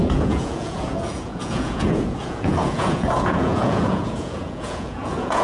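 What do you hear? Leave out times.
Bowling pins crashing and balls knocking.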